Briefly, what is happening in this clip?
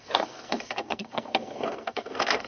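A long, stiff sheet of UHMW plastic being unrolled and flipped over on grass.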